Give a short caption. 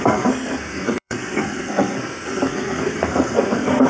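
Sewer inspection camera and its push cable being fed along a drain pipe: irregular clicks, knocks and scraping over a steady hiss. The sound is broken by a few short silent gaps.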